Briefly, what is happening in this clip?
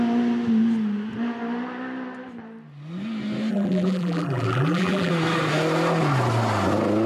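Renault Clio Williams Group A rally cars' 2.0-litre 16-valve four-cylinder engines revving loudly through corners, the pitch climbing and dropping again and again with throttle lifts and gear changes.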